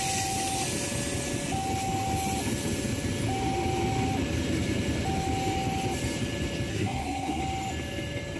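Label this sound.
level-crossing alarm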